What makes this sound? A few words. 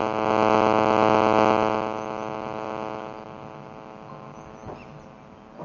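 buzz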